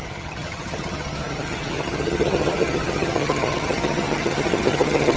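A motor vehicle's engine running close by: a steady low rumble that grows louder, taking on a rapid pulsing hum from about two seconds in.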